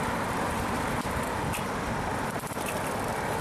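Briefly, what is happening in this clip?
Steady road traffic: motor vehicles passing close by, a continuous hiss of tyres on pavement with a low engine hum.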